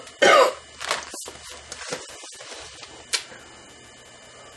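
A woman coughing twice in quick succession, hoarse from a sore throat. A few faint small knocks and a sharp click follow.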